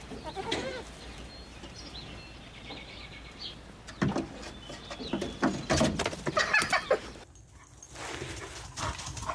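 Young goat bleating several times, loudest in a run of calls in the second half.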